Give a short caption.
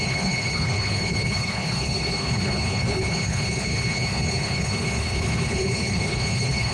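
CNC lathe with a live-tool ball end mill cutting a pattern into a small metal pen slider under coolant. It makes a steady high whine over a low rumble that holds without change.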